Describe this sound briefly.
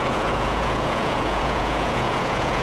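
Twin-engine cold-water trailer sewer jetter running steadily at full pressure (18 GPM at 4,000 PSI), with the high-pressure nozzle pulling itself through 24-inch corrugated pipe. The engine drone is joined by the loud rush of water spray blasting out of the pipe's open end.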